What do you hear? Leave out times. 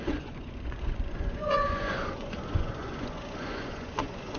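Bicycle rattling and clicking over rough ground, with sharp knocks from bumps.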